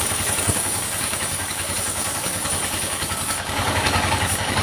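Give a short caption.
Portable sawmill running: its stationary diesel engine drones steadily while the saw rips lengthwise through a log.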